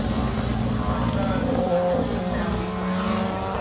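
Rally car engine being driven hard along the stage. Its pitch rises and drops as it changes gear.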